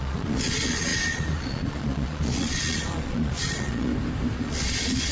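Passenger train rolling slowly along a station platform, heard from inside the carriage: a steady low rumble of the wheels on the track, with a hissing screech from the wheels that comes and goes four times, about every second or so.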